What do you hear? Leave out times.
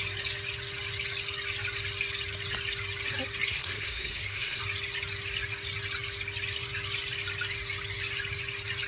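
Aquarium filter running: a steady trickle of water with a constant motor hum.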